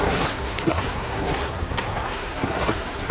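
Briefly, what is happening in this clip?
Footsteps splashing and wading through shallow, fast-flowing floodwater, a repeated irregular slosh over the steady rush of the moving water. Wind buffets the microphone with a low rumble.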